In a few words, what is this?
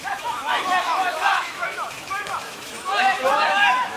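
voices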